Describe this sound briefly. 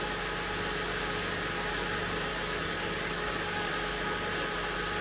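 Benchtop spindle sander running steadily as a pine part is sanded against its drum.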